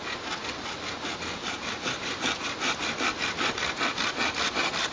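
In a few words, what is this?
hand saw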